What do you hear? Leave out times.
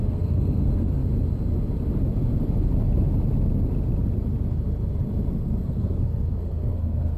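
Piper Warrior's four-cylinder engine and propeller heard from inside the cockpit, running loudly and steadily as the plane rolls along the runway.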